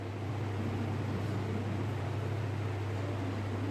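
Steady low background hum with an even hiss over it, like a running fan or appliance, with no distinct knocks or clicks.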